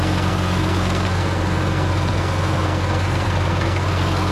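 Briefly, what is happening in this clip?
Massey Ferguson 235 tractor engine running steadily while it powers a rear flail mulcher cutting grass, heard close up from the driver's seat.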